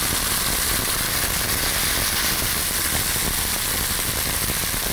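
Cooked spaghetti sizzling in a skillet of hot fried-chicken grease and drippings as it is poured in, a steady even hiss of frying: the nice fried sound of oil hot enough to fry it.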